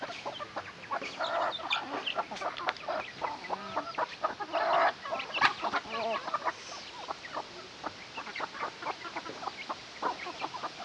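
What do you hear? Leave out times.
A flock of hens and a rooster clucking as they feed, with short repeated calls and many small ticks throughout.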